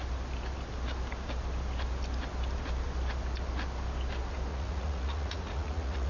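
Eating sounds: a wooden fork clicking and scraping on a wooden plate, in irregular light clicks several times a second, over a steady low rumble.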